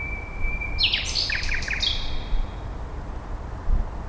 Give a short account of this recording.
handheld Zoom H1, 10pm in april 2014, next to u-bahn-station heinrich-heine-straße, warm weather with light drizzle